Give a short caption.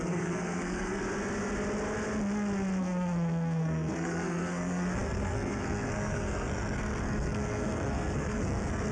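Formula F race car's four-cylinder engine heard from the cockpit, running hard: the pitch climbs under acceleration, drops as the car slows for corners, and holds high on the straight, with steady wind and road hiss over it.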